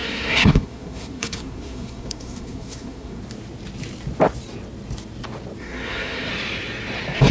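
Handling sounds at an ironing board while iron-on hem tape is applied: a clothes iron is set down with a sharp knock about half a second in, and another knock follows near the middle. Near the end comes a longer rustling hiss as the hem tape is handled, ending in a loud knock.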